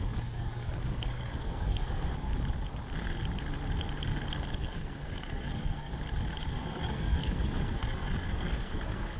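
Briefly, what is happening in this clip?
Motorcycle engine running at speed with wind and road noise.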